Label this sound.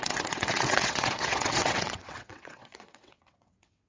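plastic bag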